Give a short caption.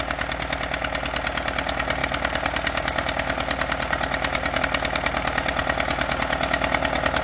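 David Brown 2D tractor's two-cylinder air-cooled diesel engine running steadily under load while pulling a plough, growing gradually louder as the tractor comes closer.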